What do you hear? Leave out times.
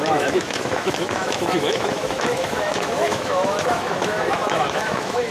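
Several men talking at once, indistinct overlapping chatter from players and onlookers as the teams walk out, with scattered sharp clicks and taps throughout.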